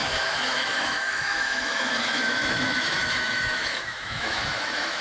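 Motorized equine dental float grinding a horse's cheek teeth: a steady high whine with a rasping grind, easing briefly about four seconds in.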